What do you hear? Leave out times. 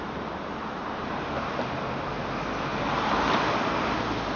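City road traffic: cars passing through an intersection over steady road noise.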